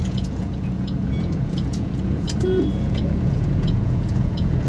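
Maruti Suzuki Swift's 1.3 DDiS four-cylinder turbodiesel engine running steadily while driving, heard from inside the cabin together with road noise, getting slightly louder.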